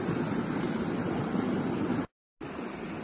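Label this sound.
water flow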